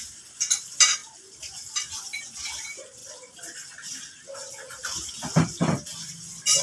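Irregular light clinks and knocks of dishes and utensils being handled at a kitchen sink, with a couple of heavier knocks about five and a half seconds in.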